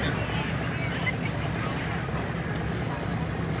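Street ambience on an outdoor news microphone: a steady low rumble of vehicle engines with faint distant voices over it.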